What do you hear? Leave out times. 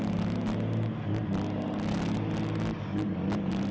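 Heavy diesel dump truck engine running loud at close range.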